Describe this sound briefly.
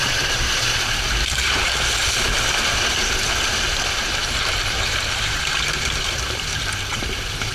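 2014 Jeep Wrangler Rubicon driving slowly over a dirt track, its engine and tyres making a steady low rumble.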